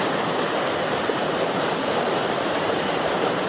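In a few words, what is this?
stream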